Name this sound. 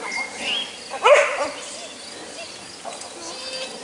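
dog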